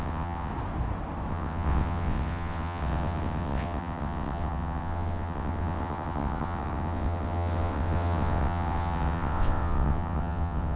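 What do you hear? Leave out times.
Steady urban road traffic noise, a continuous low rumble of cars and other motor vehicles running.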